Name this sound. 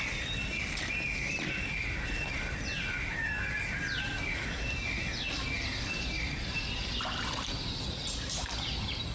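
water splashing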